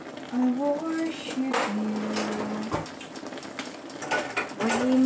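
Kitchenware clinking a few times, one sharp clink about one and a half seconds in and several more near the end, while a person hums a tune in held notes.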